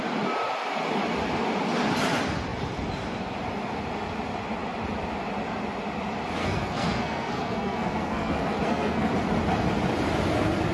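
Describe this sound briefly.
Freight train running through an underground station platform: a continuous rumble and rattle of wheels on rail.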